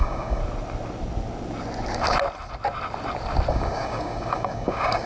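Baitcasting rod and reel being handled while fishing from a boat. There are scattered sharp clicks and knocks, the loudest a burst about two seconds in, over a steady low rumble.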